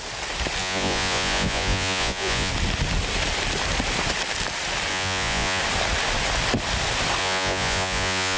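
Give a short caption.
Dust and debris raining down in the dark after a World Trade Center tower's collapse: a dense, continuous hiss and patter with a few sharp knocks.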